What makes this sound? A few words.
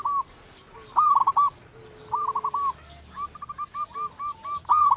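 zebra dove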